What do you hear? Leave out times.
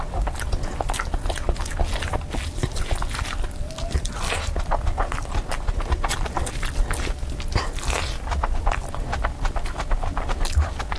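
Close-miked chewing of mutton curry and fried rice eaten by hand: a steady stream of wet mouth clicks, with a few low thumps.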